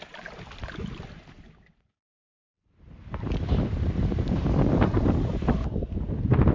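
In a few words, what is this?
wind noise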